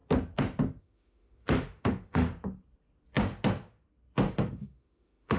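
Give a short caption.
Hammer knocking on wood in quick runs of four to six blows with short pauses between.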